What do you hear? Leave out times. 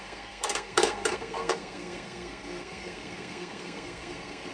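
Geeetech MeCreator 2 3D printer running a print: its stepper motors hum and whine steadily in a stepping pattern.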